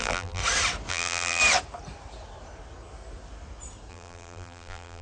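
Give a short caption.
Cordless drill-driver driving screws into pallet wood.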